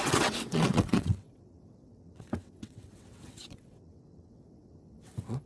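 Packing tape ripped off the seam of a cardboard box in one long tear, then softer scrapes and rustles of the cardboard flaps being pushed open.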